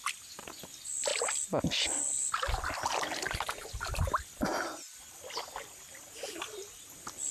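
Feet splashing and sloshing through shallow river water as a person wades in, in irregular bursts with a few low thumps.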